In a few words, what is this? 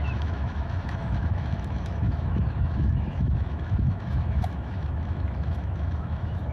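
footsteps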